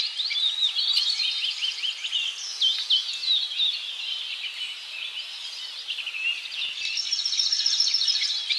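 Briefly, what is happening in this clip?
Songbirds singing: a continuous, quiet stream of quick high chirps and trills, with no low sounds beneath.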